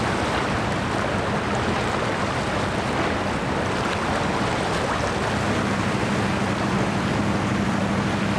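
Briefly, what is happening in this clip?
Steady rush of water from the bow wave and wash of the passing container ship Safmarine Nokwanda.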